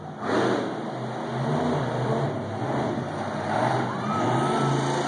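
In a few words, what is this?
monster truck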